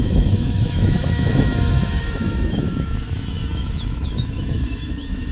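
Heavy wind buffeting the microphone with a low rumble, over the thin steady whine of a 330S RC helicopter in flight.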